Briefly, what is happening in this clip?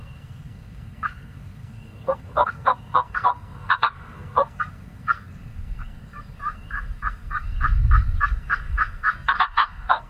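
Turkey calls.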